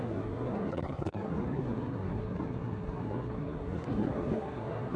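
Steady low rumble of a motorcycle ride at road speed: wind buffeting the microphone over the running bike, with one momentary drop-out about a second in.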